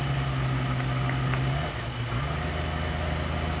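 A bogged-down 4x4's engine revving hard as it tries to pull free of floodwater. The engine note holds steady, dips briefly about halfway through, then climbs again.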